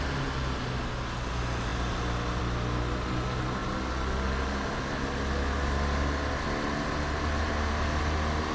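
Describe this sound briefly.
Motorcycle engine running on the move, its note rising and falling gently as the bike speeds up and eases off through the bends.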